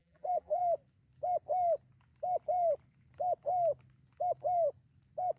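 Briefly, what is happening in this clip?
Spotted doves cooing.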